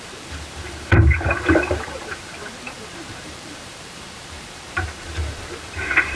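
A paddle knocks hard against the hull of a metal canoe about half a second in, and the hull rings briefly, with a few lighter knocks after it. A second, weaker knock comes about four and a half seconds in.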